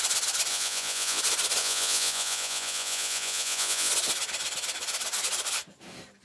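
Hand-sanding the edge of an MDF zero clearance insert with sandpaper wrapped around a wood block, steady back-and-forth rubbing that stops abruptly about five and a half seconds in. The edge is being shaved down so the insert drops into the table saw's throat opening.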